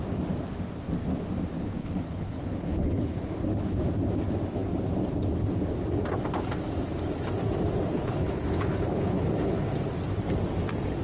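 Thunder rumbling continuously in a thunderstorm with rain falling. A few sharp ticks of raindrops hitting close by, most of them in the second half.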